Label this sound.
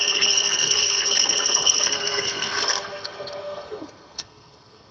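metal lathe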